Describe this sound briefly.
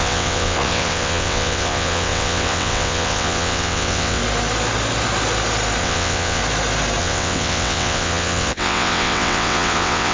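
Heavy diesel engines of a Cat 312B excavator and a loaded truck running hard while the truck is pushed through deep mud, with people's voices over them.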